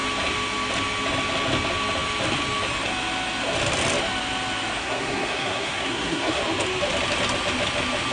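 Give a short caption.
Atomic U300 3D printer running, its stepper motors whining and whirring as the print head moves.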